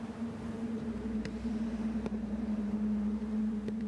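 A machine running with a steady, loud hum on one low pitch; a deeper rumble comes in about a second in, with a few light clicks.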